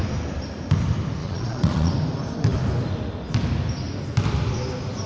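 Basketball dribbled on a wooden gym floor: sharp bounces about once a second.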